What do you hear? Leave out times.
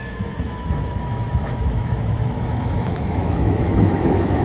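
Articulated low-floor electric trams passing on curved track: a rumble of wheels on rail, with thin wheel squeal gliding in pitch as they take the curve.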